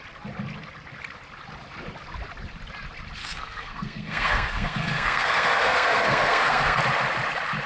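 Moving water at a pond surface. About four seconds in, a loud rush of water noise swells up, is loudest around two seconds later, then eases off.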